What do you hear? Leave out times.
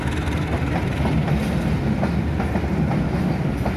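Passenger train approaching and running past along the track.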